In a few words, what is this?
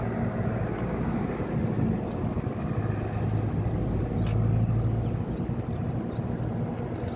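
engine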